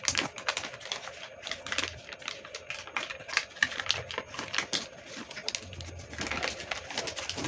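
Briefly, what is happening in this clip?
Hands folding a sheet of origami paper on a wooden table: the paper rustles and crinkles, with quick ticks and taps as fingers press the creases flat.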